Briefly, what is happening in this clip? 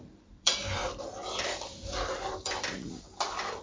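Metal spatula stirring and scraping around a metal kadai of thin wheat-flour porridge in repeated irregular strokes, with a few sharp knocks of metal on the pan; stirred to keep lumps from forming.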